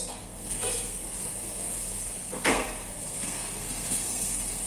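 Clatter of dishes and utensils at a kitchen sink while raw chicken is handled: a few sharp knocks, the loudest right at the start and about two and a half seconds in, over a steady high hiss.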